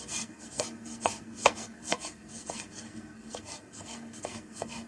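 Kitchen knife slicing peeled garlic cloves on a plastic cutting board: a run of sharp knocks of the blade on the board, about two a second, growing softer after the first couple of seconds.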